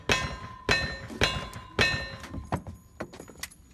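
A lever-action rifle fired in a quick string, shots about half a second apart over the first two seconds, each hit followed by the ring of steel targets. Softer clicks follow near the end as the lever is worked.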